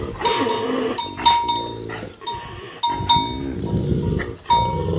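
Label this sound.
animal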